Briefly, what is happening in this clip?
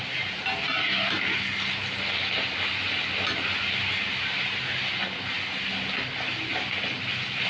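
Luchi deep-frying in hot oil in a karahi.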